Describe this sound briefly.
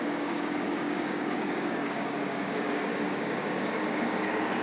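Truck engine running under way, heard from inside the cab along with road and cab noise.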